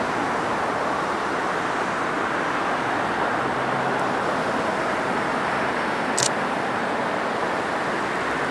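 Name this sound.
electric train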